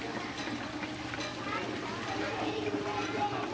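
Indistinct chatter of children and adults, with water splashing in a play trough and a few light knocks of plastic pieces being moved.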